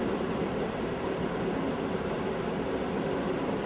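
Steady background noise of the recording, an even hiss and hum with no distinct sound, during a pause in speech.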